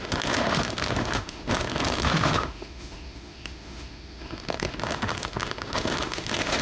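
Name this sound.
plastic bag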